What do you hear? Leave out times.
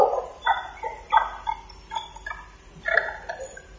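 Hand-lever strapping tensioner being pumped, its metal ratchet clicking and clanking in irregular strokes as it draws a plastic strap tight around a bundle of sawn boards.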